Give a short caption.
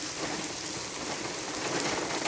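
Heavy monsoon downpour hissing and splashing on pavement, a dense steady rush of rain with a few brief louder surges.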